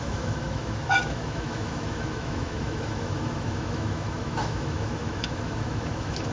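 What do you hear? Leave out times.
Commercial kitchen background.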